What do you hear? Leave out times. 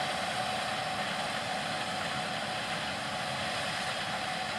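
AGCO Gleaner S77 combine running under load while harvesting corn: a steady drone of engine and threshing machinery with a high whine through it. It slowly fades as the combine moves away.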